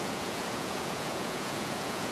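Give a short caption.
Waterfall pouring over rock into white-water rapids: a steady, loud rush of falling and churning water.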